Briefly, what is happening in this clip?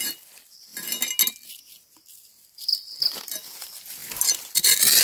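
Rapid, irregular sharp clicking and crackling, dense for most of the time.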